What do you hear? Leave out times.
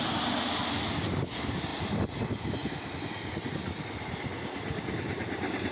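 Electric locomotive-hauled passenger train passing: a continuous rumble of coach wheels on the rails with an irregular clatter over the track.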